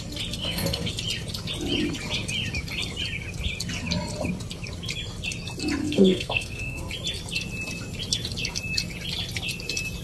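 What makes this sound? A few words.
bird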